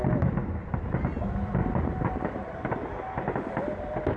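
Fireworks display: aerial shells bursting one after another in quick, irregular succession, several bangs a second.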